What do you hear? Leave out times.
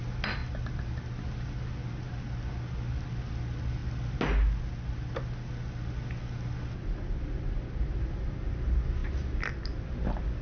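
Dishes and glasses clinking as they are set down and handled on a restaurant table.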